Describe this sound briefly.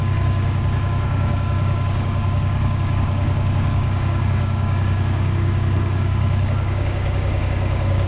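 Universal U445 DT 4x4 tractor's diesel engine running at a steady speed, heard from inside the cab.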